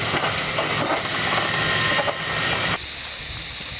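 Tracked hydraulic excavator's diesel engine running, with a low rumble and several short knocks and clanks as it works on rock. About three seconds in, the sound changes abruptly to a steady high hiss.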